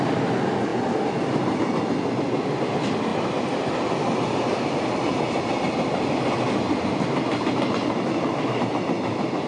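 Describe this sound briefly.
A long container freight train hauled by an electric locomotive passing close by at speed: a steady, loud rumble and clatter of wheels on the rails.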